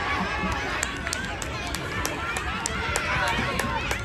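Many high children's voices shouting and calling out at once during a youth football game, with a run of short, sharp clicks over it.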